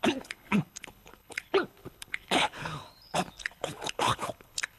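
A person chewing and munching food: a run of short, irregular mouth sounds.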